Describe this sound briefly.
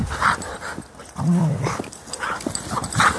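Siberian huskies vocalizing as they play-wrestle.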